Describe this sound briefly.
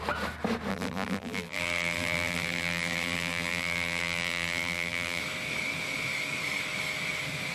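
A long detailing brush scrubbing the soapy engine bay in quick, uneven rubbing strokes, over a low steady hum.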